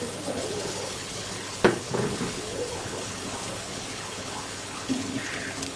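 Chopped onions sizzling in hot oil in a metal wok, a steady hiss. A sharp knock comes about one and a half seconds in and a smaller click near the end.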